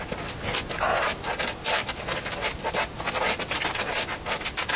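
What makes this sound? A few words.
metal clasps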